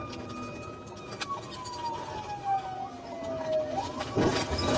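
Police car siren on a slow wail: one tone falling steadily, then swooping back up about four seconds in. A heavy thump comes just after the rise.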